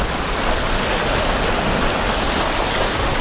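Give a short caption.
Small waves washing and splashing over the rocks of a jetty, a steady hiss of moving water.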